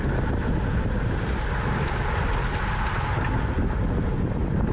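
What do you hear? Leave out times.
Steady wind rumble on a bike-mounted camera's microphone while riding in a racing pack at close to 30 mph, with a continuous road-speed hiss over it.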